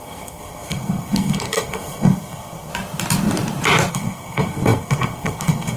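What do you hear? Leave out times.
Plastic K'nex rods and connectors clicking and rattling as they are handled and snapped together: a string of light, irregular clicks.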